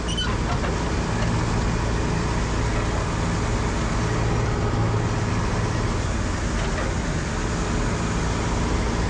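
Combine harvester running steadily under load, its engine and threshing machinery droning while the unloading auger pours wheat into a trailer alongside.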